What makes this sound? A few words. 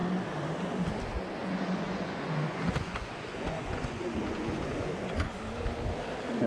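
surf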